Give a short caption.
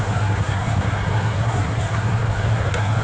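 A steady low hum from the kitchen.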